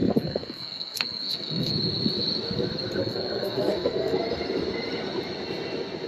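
Tram running on its rails with a steady high wheel squeal, over a low rumble and a motor whine that rises slightly in pitch mid-way. A few low thuds at the very start.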